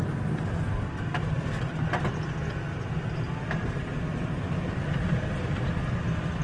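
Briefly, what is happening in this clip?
Tractor engine running steadily while driving the muck spreader, heard from inside the cab. A few sharp ticks come as lumps of muck thrown by the spreader hit the cab.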